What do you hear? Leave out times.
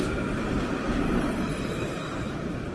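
Electric city tram passing close by on its rails.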